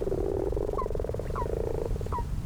Malton, UK - frogs and toads ...
common frogs and common toads ... xlr sass on tripod to zoom h5 ... time edited unattended extended recording ...
England, United Kingdom, 12 March